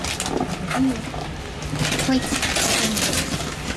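Paper rustling and crinkling in short spells as packing sheets are pulled out of a cardboard box. The longest spell comes near the end.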